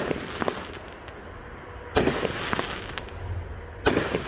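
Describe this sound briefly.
500-gram consumer firework cake firing a string of aerial shots.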